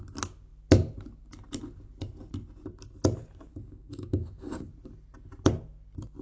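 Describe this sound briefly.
Plastic LEGO bricks being handled and pressed together: a string of sharp clicks and light rattling.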